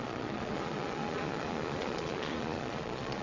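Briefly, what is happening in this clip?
Steady, dense din of heavy factory machinery running in a machine shop.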